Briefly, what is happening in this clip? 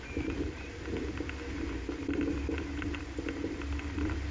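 Wind buffeting the action camera's microphone during a tandem paraglider flight: a steady low rumble with scattered knocks and rustles.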